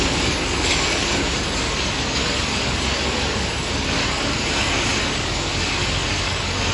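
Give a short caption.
500 kg/h waste circuit board recycling machine running: a steady, even rush of noise with a low hum underneath.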